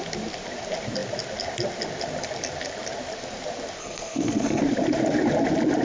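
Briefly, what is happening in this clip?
Scuba diver's breathing through a regulator, heard underwater through the camera housing.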